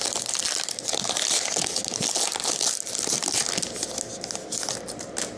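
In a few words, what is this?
pack wrapper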